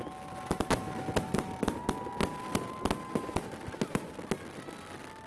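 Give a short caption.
Fireworks display: aerial shells bursting in rapid, irregular bangs and crackling pops, with a few long steady tones over them.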